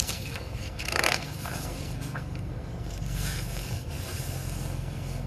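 Paper pages of a book being turned and smoothed by hand, a few short rustles, the loudest about a second in.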